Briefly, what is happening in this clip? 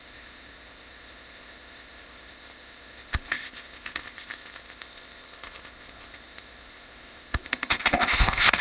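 Steady rush of wind and water past a carbon racing catamaran under sail.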